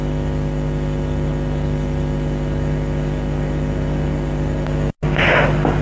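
Low, steady electrical hum with faint hiss, the recording's background between narrated lines, broken by a brief dropout about five seconds in and a faint short noise just after.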